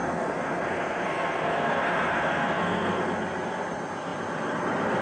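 Vehicle engine running steadily, with a fairly even level that dips slightly a little past the middle.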